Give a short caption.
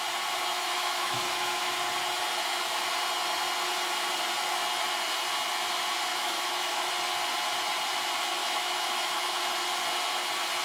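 Metal lathe running: a steady whirring hiss with a constant hum, and a lower hum that comes and goes several times.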